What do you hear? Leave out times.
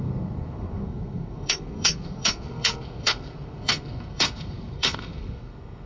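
Hammer blows on a steel drift, driving the old bushing's metal shell out of a rusty suspension arm eye.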